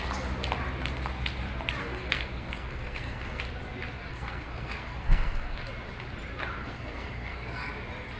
Traditional New Year, The plaza in front of the temple, The sound of firecrackers, Motorcycle sound, Very many children are playing games, Zoom H4n+ Soundman OKM II